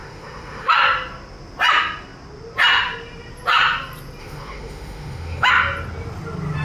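A Shih Tzu barking five times: short, sharp single barks about a second apart, with a longer pause before the last one.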